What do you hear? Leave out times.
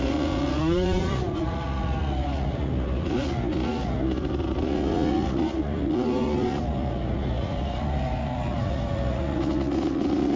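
Dirt bike engine running hard, revving up and dropping back again and again as the rider works the throttle and gears.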